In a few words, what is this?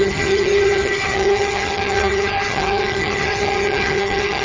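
angle grinder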